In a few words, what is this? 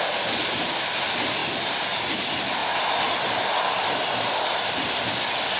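train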